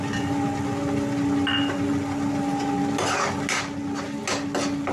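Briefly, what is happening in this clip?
A steel ladle stirs thick masala in a steel kadai.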